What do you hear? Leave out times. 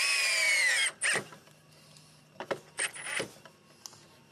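Cordless drill driving wood screws through a 2x4 into a wooden post, in two runs.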